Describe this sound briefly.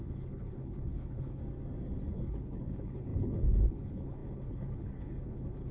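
Road and engine noise inside a car cruising on an expressway.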